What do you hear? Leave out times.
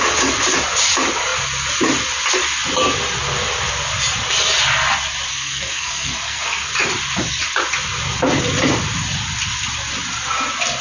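A metal spoon clatters and scrapes against an aluminium cooking pot as pieces of meat are stirred in it, with a steady hiss of frying.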